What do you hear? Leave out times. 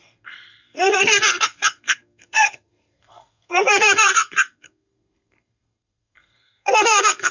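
A nine-month-old baby laughing in six bouts of high-pitched belly laughs, with short pauses between them.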